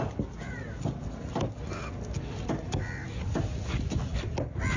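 A large curved fish-cutting knife chops through small red snapper on a wooden cutting block: about nine sharp chops at uneven intervals.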